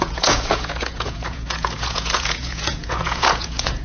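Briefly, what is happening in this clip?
Plastic shrink wrap being torn and crumpled off a trading-card box: irregular crinkling with a few sharper rips.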